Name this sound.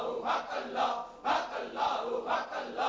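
group chant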